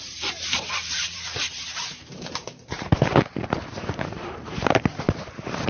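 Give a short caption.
Handling noise as the camera is picked up and moved about near carbon pole sections on a wooden platform.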